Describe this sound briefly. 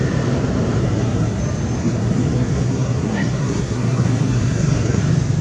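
Steady low rumble of outdoor background noise, with indistinct voices.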